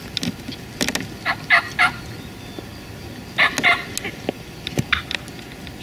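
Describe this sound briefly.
Wild turkey gobbler gobbling through the first part.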